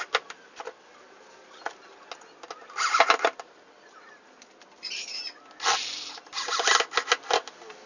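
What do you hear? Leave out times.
Scattered clicks, knocks and clatter of tools, screws and wooden parts being handled on a workbench.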